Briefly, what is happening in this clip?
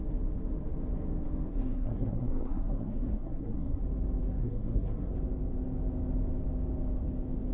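Onboard sound of a 1998 Volvo B10BLE bus's rear-mounted diesel engine pulling the bus along: a heavy low rumble with an engine note that rises and falls several times as it accelerates and changes gear, and a few light rattles.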